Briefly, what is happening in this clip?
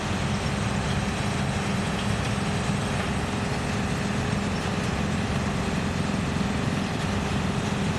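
Large electric drum wood chipper running steadily while chipping oil palm wood, with an excavator's diesel engine running alongside.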